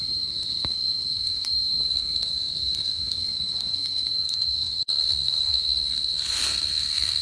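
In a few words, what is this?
insects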